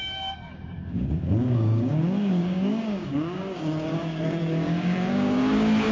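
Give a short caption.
Rally car engines at full throttle on a gravel stage, their pitch climbing and dropping through gear changes as one car after another passes, in a string of short clips with abrupt changes between them. Gravel spray and the odd tyre squeal run under the engines.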